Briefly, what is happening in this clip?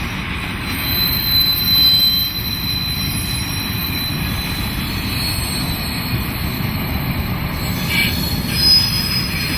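Freight train passing close by: the wagons roll over the rails with a steady rumble and thin, high wheel squeal.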